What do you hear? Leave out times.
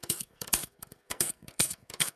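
Cordless driver with a 10 mm socket spinning out a bolt in a short whirring burst with a steady whine. A run of sharp metallic clicks and clinks follows.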